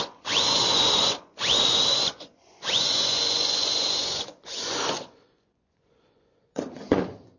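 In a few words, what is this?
cordless drill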